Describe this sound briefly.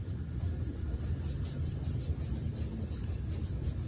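A thin stream of used engine oil trickling from a 2013 Shelby GT500's drain plug hole into a plastic drain container, a faint, scratchy patter under a low rumble.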